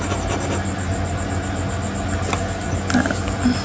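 Light clicks and taps of a metal jewelry chain being handled, a few sharp ones in the second half, over a steady electrical hum.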